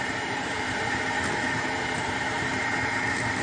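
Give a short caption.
Electric hand mixer running steadily, its whisk beaters turning through a liquid egg-yolk batter in a glass bowl, with a high motor whine and a few sharp clicks.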